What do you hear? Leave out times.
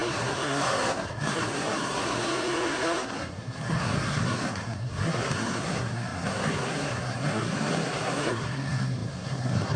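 Several demolition derby trucks' engines revving hard over and over.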